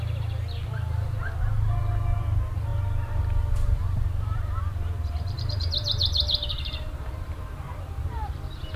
rurberg, lakeside at the open swim areal
walking on the meadow of the open swim areal on a saturday evening.
In the distance the local brass orchestra at the seasonal public ministry celebration
soundmap d - social ambiences and topographic field recordings
Simmerath, Germany, 28 June 2010